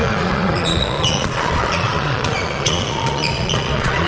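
Badminton doubles rally. Rackets strike the shuttlecock several times in sharp cracks, and shoes give short squeaks on the wooden court floor, over the steady murmur of a seated crowd.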